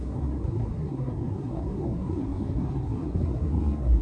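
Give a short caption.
A car being driven.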